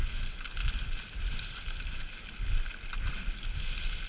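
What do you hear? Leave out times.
Boots plunging down a slope of loose scree, the stones crunching and sliding underfoot in a continuous rattle, with irregular heavy footfalls.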